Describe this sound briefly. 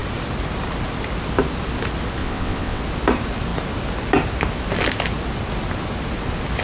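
A piping bag is squeezed as sponge batter is piped onto parchment in a baking pan, giving a few short clicks and two brief crinkling bursts over a faint steady hiss.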